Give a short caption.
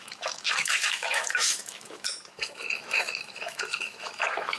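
Close-miked eating sounds of a man slurping instant noodles.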